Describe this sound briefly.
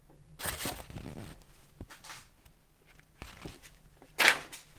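Cardboard box being opened by hand: flaps scraping and tearing and paper rustling in irregular bursts.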